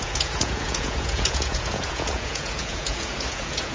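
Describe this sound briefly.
Downpour falling, with many sharp ticks of drops striking hard surfaces.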